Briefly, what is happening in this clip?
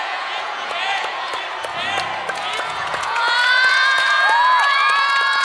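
A crowd cheering and screaming, full of short high-pitched shrieks.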